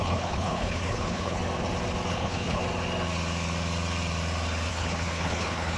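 HMT 6522 tractor's diesel engine running steadily under heavy load as it pulls a loaded trolley.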